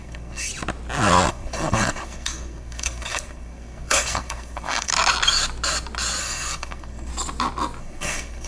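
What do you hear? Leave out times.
Close-miked eating: chewing, with wet mouth smacks and scattered clicks.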